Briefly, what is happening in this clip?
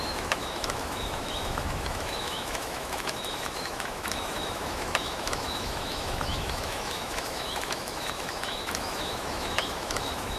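Steady rain with scattered sharp drips tapping, over a low rumble.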